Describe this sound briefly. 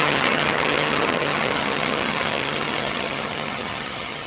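Street-cleaning trucks running along a cobbled street: steady engine tones under a loud, even rushing noise.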